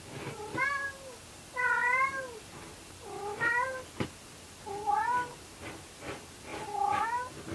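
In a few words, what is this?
cat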